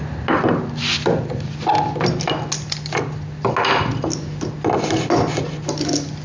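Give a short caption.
Wooden workpieces and metal clamps being handled on a workbench: scattered knocks and clicks.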